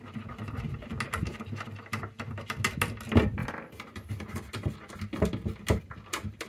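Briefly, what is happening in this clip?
Fasteners being unscrewed by hand from a plywood battery-compartment panel: irregular small clicks, taps and scraping of metal on wood, with close handling noise.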